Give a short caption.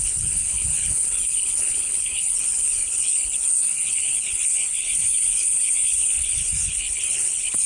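A steady, high-pitched chorus of buzzing insects, with brief low rumbles of wind on the microphone now and then.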